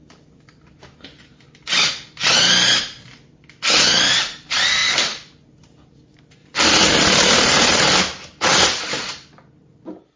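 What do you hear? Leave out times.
Cordless electric ratchet running out the valve cover bolts in about a dozen short whirring bursts, each rising in pitch as the motor spins up.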